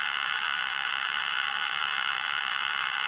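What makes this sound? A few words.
vacuum cleaner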